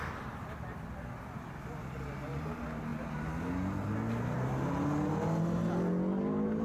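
A motor vehicle's engine speeding up, its pitch rising steadily and its sound growing louder over the last five seconds.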